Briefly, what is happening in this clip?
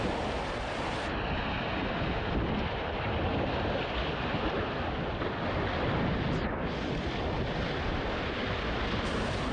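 Sea water rushing and splashing past a Corsair F-27 trimaran's hull and deflector tab at about 15 knots, with steady wind noise on the microphone.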